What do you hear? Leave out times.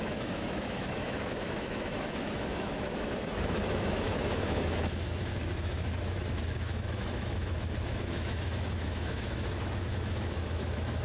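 Freight train rolling across a steel truss bridge with a steady rumble of cars.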